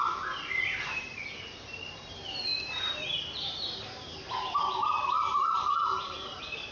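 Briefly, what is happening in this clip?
Birds calling.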